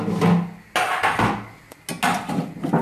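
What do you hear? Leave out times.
German Shepherd dog barking.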